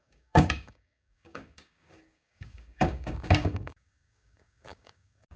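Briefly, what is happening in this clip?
Knocks and thumps of an under-sink cabinet door and of things being moved about inside the cupboard.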